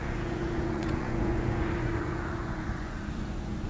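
Distant jet fighter's engine noise as it flies across the sky: a steady rushing sound with a low steady hum, swelling slightly around the middle.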